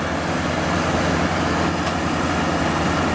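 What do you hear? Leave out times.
Sumo Crown tracked rice combine harvester's engine running steadily as the machine drives.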